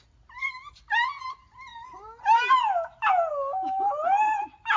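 Beagle-type hound whining and howling in excitement while greeting its owner. Short whines come first, then from about halfway louder, longer howls that bend up and down in pitch.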